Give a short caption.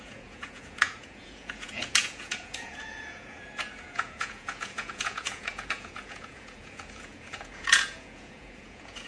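Irregular clicks and clacks of hard plastic toy-train locomotive parts being handled and a small screw being worked out with a screwdriver, with a few louder knocks scattered among the lighter ticks.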